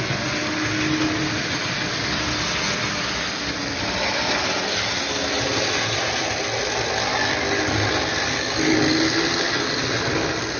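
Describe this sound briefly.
Märklin H0 model train running.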